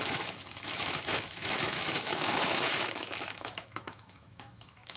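Crinkling of a large foil party balloon pressed down by hand to squeeze its air out through a thin pipe. The crinkling is loud at first and dies away about two-thirds of the way through, leaving a few faint ticks.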